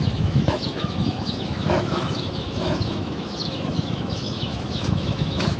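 Small birds chirping over and over in short, high calls, over a steady low background rumble, with a couple of sharp clicks about half a second in and near the end.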